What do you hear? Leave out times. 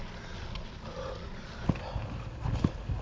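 A cyclist breathing hard in a steady, repeating rhythm while straining up a very steep paved climb on a heavily loaded bike, over low wind and tyre rumble on a handlebar-mounted camera.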